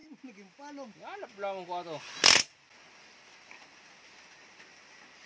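Cordless impact wrench giving one short rattling burst on a bolt of a Honda GX390-type engine's crankcase, about two and a half seconds in.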